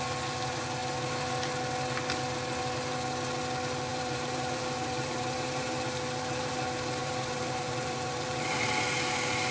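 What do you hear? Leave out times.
Chinese mini lathe running steadily at about 690 RPM, its motor and gearing giving a steady whine.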